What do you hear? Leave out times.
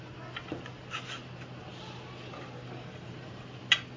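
Black extruded metal profile plates clinking and knocking as they are set down and slid together edge to edge, with scattered sharp clacks.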